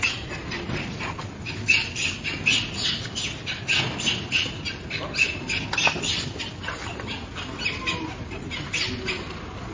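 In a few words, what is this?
monkey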